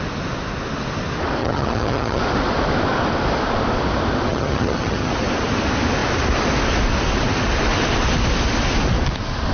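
Whitewater rapids rushing close around a kayak, with wind buffeting the microphone. The rushing grows a little louder about one and a half seconds in, and near the end there are heavy low thumps and splashes as the boat drops through the white water.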